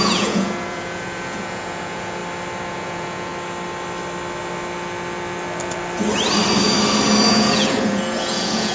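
Stepper motors of a CDPnP desktop pick-and-place machine moving its head. Each move gives a whine that rises in pitch, holds, then falls as the motor speeds up and slows down. One move comes right at the start and a longer one begins about six seconds in, with a steady electrical hum in between.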